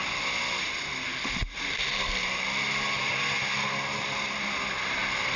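Jet ski engine running steadily at speed, with wind and water spray rushing past. One loud thump sounds just under one and a half seconds in.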